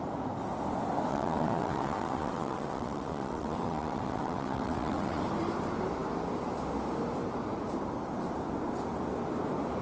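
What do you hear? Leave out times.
Steady road traffic noise from a busy city street.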